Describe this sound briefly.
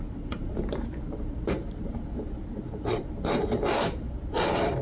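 Plastic Lego bricks being handled and pressed onto one another: scattered light clicks and rustles.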